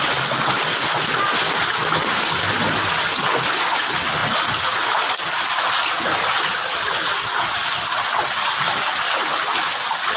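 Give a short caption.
Steady rushing and splashing of floodwater.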